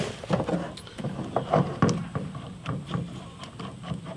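Hydraulic hoses and their metal screw fittings being handled, giving irregular light clicks and knocks, several a second.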